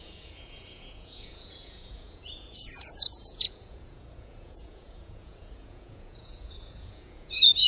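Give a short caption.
Birds chirping in short, high bursts.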